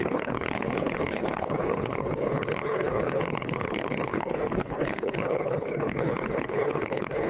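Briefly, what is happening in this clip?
GT Force Carbon mountain bike running downhill over a dirt trail, heard through a camera mounted on the bike: a constant clatter of many quick rattles and knocks from the bike's parts, over steady tyre noise.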